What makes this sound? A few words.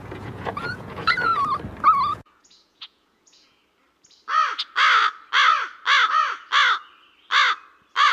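camel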